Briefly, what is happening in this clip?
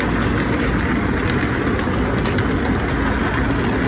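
Toy electric train rolling past on its track.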